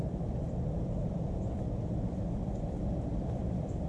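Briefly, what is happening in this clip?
Steady low outdoor rumble, even and unbroken.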